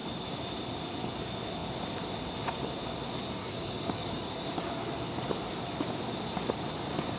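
Steady high-pitched chorus of night insects, faint, with a few soft ticks scattered through the second half.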